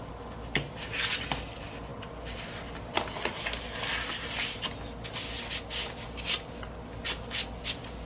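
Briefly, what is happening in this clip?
A vinyl record being slid into a plain white paper sleeve and the sleeve handled: scattered paper rustles and light taps.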